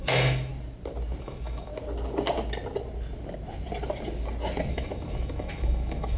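A sharp knock about half a second in, then hands handling cardboard packaging: light irregular tapping, clicking and rustling as the flaps of the small camera box are opened.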